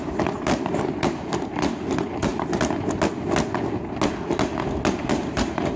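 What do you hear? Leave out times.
Fireworks display.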